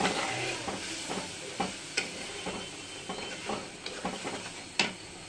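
A flat metal spatula stirring and scraping a thick curry masala in a kadai, with the masala sizzling as it is fried down after a splash of water was added to stop it sticking. Scattered scrapes and clicks of the spatula on the pan, with one sharp click about five seconds in.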